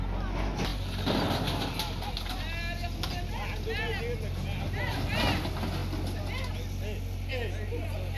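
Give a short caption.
Wheel loader's diesel engine running steadily as its bucket knocks down a makeshift shed.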